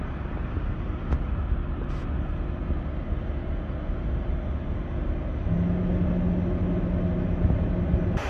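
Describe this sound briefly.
Semi truck's diesel engine idling with a steady low rumble.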